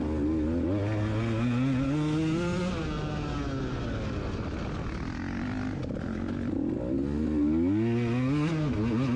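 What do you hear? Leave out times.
KTM EXC 125 two-stroke enduro bike, heard from on board, its engine revving up and dropping back again and again as the rider accelerates, shifts and backs off.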